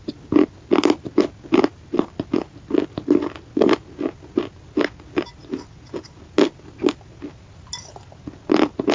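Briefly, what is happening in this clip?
A person biting and chewing pieces of a broken fired red-clay diya close to the microphone: runs of rapid, sharp crunches as the hard clay breaks between the teeth, with a few short pauses.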